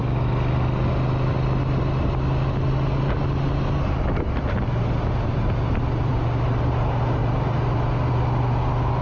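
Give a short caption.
Triumph Street Twin's 900 cc parallel-twin engine running steadily through its exhaust, picked up by a rider's chest-mounted camera.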